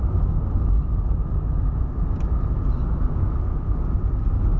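Steady engine and road rumble heard inside the cabin of a moving Volkswagen Polo.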